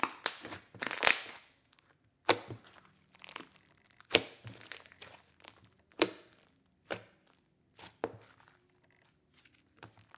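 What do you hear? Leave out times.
Hand squeezing and pressing thick slime against a countertop: irregular sticky crackles and pops as the slime is squashed and pulled apart.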